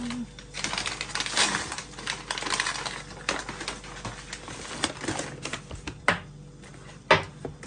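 Brown paper bags rustling and crinkling as bread rolls are pulled out and set into woven wicker baskets, with irregular light clicks and taps. A sharp tap about 7 seconds in.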